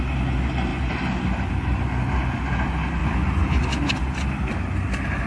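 Wind buffeting a phone microphone outdoors: a steady, uneven low rumble. A few sharp clicks or knocks come through, the loudest about three and a half seconds in.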